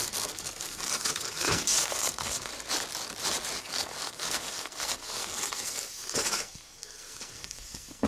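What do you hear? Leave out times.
Plastic crinkling and rustling from grocery bags and a shrink-wrapped case of bottled water being handled and set down.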